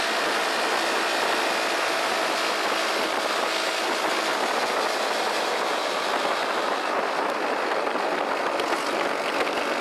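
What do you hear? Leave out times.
Motorcycle engine running at a steady cruising speed, mixed with a steady rush of wind and road noise.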